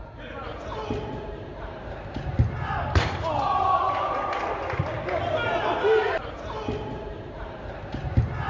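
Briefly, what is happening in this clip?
Players shouting and calling to one another during an indoor soccer match, echoing in a large hall, with several sharp thuds of the ball being kicked.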